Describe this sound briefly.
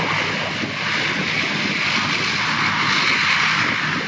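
Twin turboprop engines of a Bombardier Dash 8 Q300 running as it taxis past, a steady propeller drone with turbine whine.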